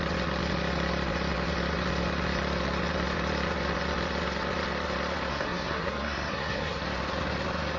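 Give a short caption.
Vehicle engine running at a steady cruising speed, a constant hum with tyre and wind noise, heard from the moving vehicle.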